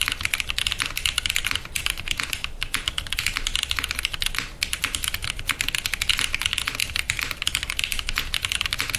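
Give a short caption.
Fast, continuous typing on a mechanical keyboard fitted with Gateron FC switches and GMK Deep Navy doubleshot keycaps: a dense run of key strokes, broken by a couple of brief pauses.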